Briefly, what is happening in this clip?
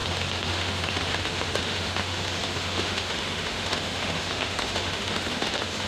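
Steady rain falling, an even hiss scattered with many small drop ticks.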